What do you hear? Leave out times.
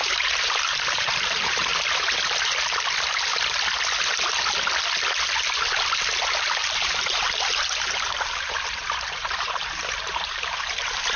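Cesspool wastewater, pumped out by a fecal pump, gushing from the open end of a layflat discharge hose and running along a channel in the soil.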